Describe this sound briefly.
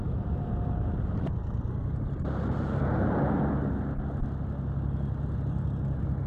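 Road traffic noise.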